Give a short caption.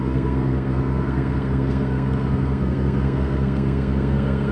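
Old Malaxa diesel railcar (DMU) heard from an open window.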